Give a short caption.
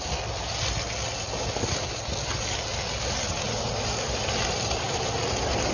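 Steady rushing of a bicycle being ridden along a dirt path.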